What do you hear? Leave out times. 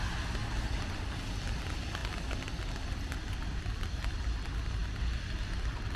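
Steady hiss of rain and traffic on wet city streets.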